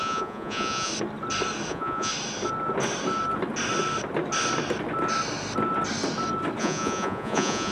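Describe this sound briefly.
Volvo ECR145EL hi-rail excavator tracking up the ramps onto a low-loader trailer.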